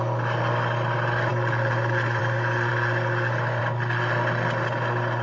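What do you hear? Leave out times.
Bench grinder's wire wheel spinning with a steady motor hum while a steel axe head is pressed against it, the wire bristles scratching at thick black paint.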